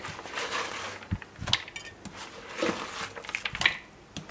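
Food preparation at a cutting board: chopped onion and vegetable pieces being handled, with rustling and scraping and a few irregular light knocks.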